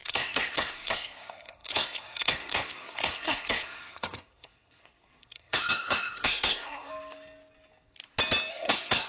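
Rapid strings of shots from a lever-action rifle and then a single-action revolver, each hit followed by the ringing of steel plate targets. The shots come in four quick bursts with brief pauses between them.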